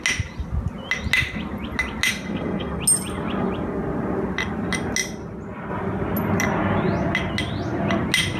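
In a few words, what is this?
stone abrading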